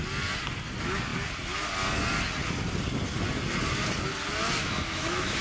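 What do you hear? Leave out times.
Snowmobile engine running under changing throttle as the sled is steered through tight turns.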